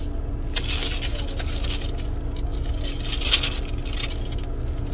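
Soft rustling of paper pages being turned, in several short bursts, over a steady low hum inside a car.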